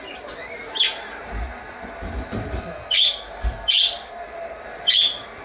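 Budgerigar giving four short, sharp chirps spread over a few seconds, with a faint low knock or two in between.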